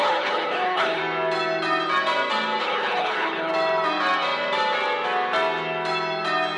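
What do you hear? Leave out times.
A ring of ten church bells, cast as a complete ring by Taylors of Loughborough in 1948, being change rung, the bells swinging full circle. It is a steady, unbroken stream of strikes in rows that run down in pitch, one row after another.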